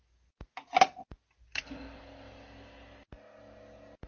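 A few sharp clicks, the loudest about a second in, then a sensory bubble-tube lamp's air pump starts and runs with a faint, steady hum and a light hiss of bubbling water.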